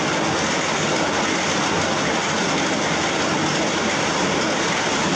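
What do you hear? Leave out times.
Rain falling on an iron roof: a loud, steady hiss that does not let up.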